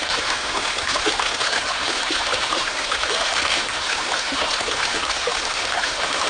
Soundscapes > Nature
A recording of water flowing through a small stream in a residential area.